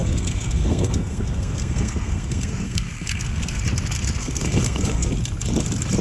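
Mountain bike riding fast down a dirt trail: wind buffeting the camera's microphone in a steady low rumble, with tyres crunching over dirt and gravel and many quick rattles and clicks from the bike.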